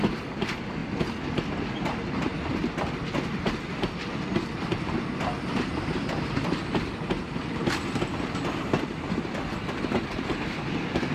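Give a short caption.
Heritage passenger carriages rolling past close by, their wheels clicking and clattering over the rail joints above a steady rumble.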